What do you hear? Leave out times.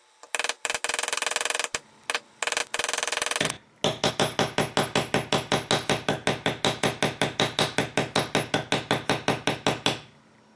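Rapid, even tapping of a mallet on a metal leather stamping tool as it is walked along the outline of a carved design in leather.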